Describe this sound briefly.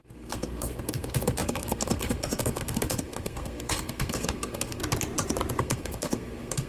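Typing on a Dell XPS 17 9700 laptop keyboard: a continuous, irregular stream of quiet key clicks.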